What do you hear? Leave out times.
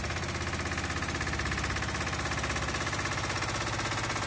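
Small air-cooled inboard boat engine running steadily at speed with a rapid, even chugging, over the rush of water along the wooden hull.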